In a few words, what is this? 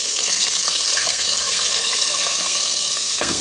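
frying food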